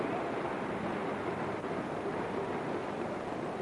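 Steady crowd noise from a cricket ground, an even rumbling hiss with no distinct events, heard through an old television broadcast.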